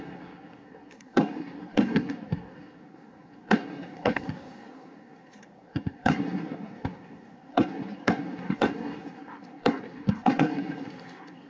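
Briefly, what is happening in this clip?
Fireworks display.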